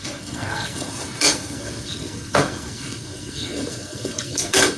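Sharp clacks and knocks from a pigeon basket being handled as a racing pigeon is put in: four in all, two of them close together near the end, the last the loudest.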